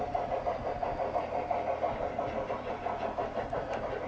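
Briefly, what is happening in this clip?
Large-scale garden-railway model trains running on outdoor track.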